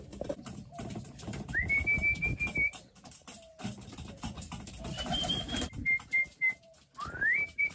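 Pigeons feeding from a metal bowl, with pecking and fluttering, and four short high whistles, two of them sliding up and then held, one broken into four quick notes.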